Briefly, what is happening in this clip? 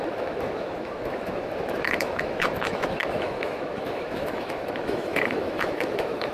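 Slate pencils being bitten and chewed close to the mouth.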